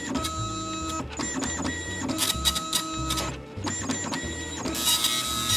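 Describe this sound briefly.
Panasonic KX-P2123 24-pin colour dot matrix printer printing a colour graphic.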